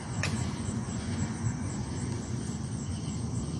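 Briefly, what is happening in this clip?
Crickets chirping steadily at night over a low background rumble.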